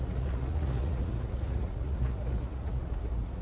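Open-top Maruti Gypsy safari jeep driving along a bumpy dirt forest track: steady rumble of engine and road, with wind buffeting the microphone.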